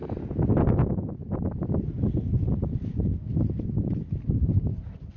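Wind buffeting the microphone in irregular gusts, a heavy low rumble that swells and drops, easing off near the end.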